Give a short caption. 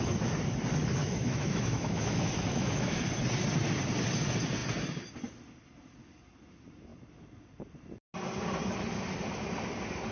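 A train passing close by, its wheels clacking over the rail joints in a steady rhythm.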